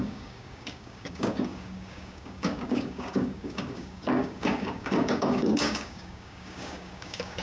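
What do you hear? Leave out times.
Hand tools working on a 1994 GMC Sierra pickup's door latch.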